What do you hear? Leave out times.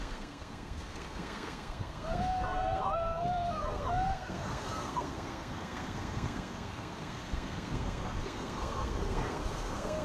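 Whitewater rapids rushing loudly around an inflatable raft, with wind buffeting the microphone.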